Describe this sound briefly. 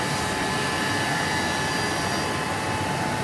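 Semac SM-TJ-1220 CNC wood lathe running, its spiral cutter head spinning beside a square wooden blank.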